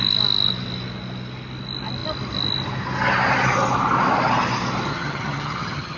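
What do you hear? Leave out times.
Road traffic going by on the highway.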